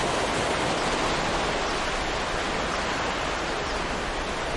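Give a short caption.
Ocean surf breaking and washing up a beach.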